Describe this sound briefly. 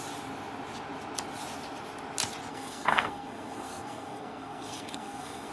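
A magazine page turned by hand.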